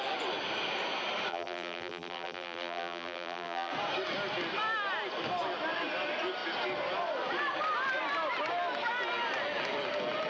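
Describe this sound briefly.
Gymnasium crowd chatter during a basketball game, many voices talking and calling out at once at a steady level, with a basketball being dribbled on the hardwood floor.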